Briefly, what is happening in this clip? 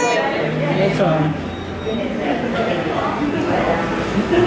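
Indistinct children's voices and chatter fill a busy restaurant dining room.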